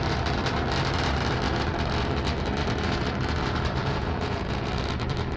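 Starship SN9's three Raptor engines firing during ascent: a loud, steady rumble with continuous crackle.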